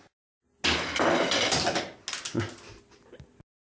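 Spring launcher fitted with a stronger spring snapping free about a second in, with the LEGO train clattering along its track, then a second knock about a second and a half later as it runs on. The sound cuts off suddenly near the end.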